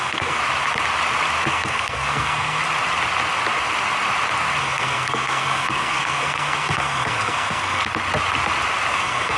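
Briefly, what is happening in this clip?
Heavy rain pouring onto the surface of a shallow creek: a steady hiss dotted with many sharp individual drop hits.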